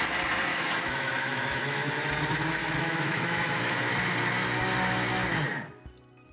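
Mixer-grinder running at full speed, grinding chilli, dry coconut and roasted chana dal (putnalu) into powder in a steel jar with a clear lid. It is switched off about five seconds in, and the motor winds down with a falling pitch.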